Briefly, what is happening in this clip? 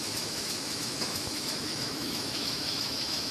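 1998 Roland 304 four-colour sheet-fed offset printing press running, a steady mechanical clatter with a high hiss and light regular ticking as the feeder takes sheets.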